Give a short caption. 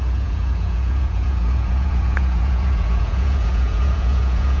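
Supercharged V8 of a 2008 Corvette Callaway C16 idling steadily.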